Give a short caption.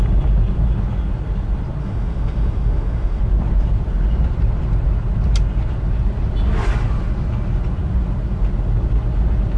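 Suzuki Carry Futura on the move, its engine and tyres making a steady low rumble.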